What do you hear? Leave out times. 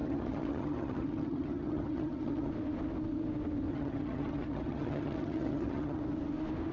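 Drone's motors and propellers whining steadily over rushing air.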